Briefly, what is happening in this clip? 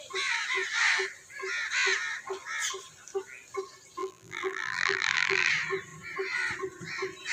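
A large flock of crows cawing without pause, many calls overlapping.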